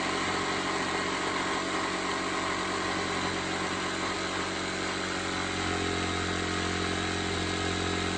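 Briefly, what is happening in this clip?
Makita 4329 orbital-action jigsaw cutting a sink opening in a solid-wood worktop, running steadily throughout.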